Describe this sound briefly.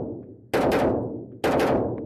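A few light metallic clicks of a pistol and its ammunition being handled.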